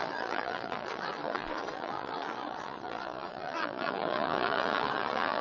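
A group of people chattering at once, with laughter and snickering mixed in; no single voice stands out.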